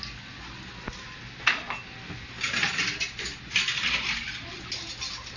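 Dishes being washed by hand in a kitchen sink: a sharp clink about two seconds in, then a run of clattering and clinking of cutlery and pans in the second half.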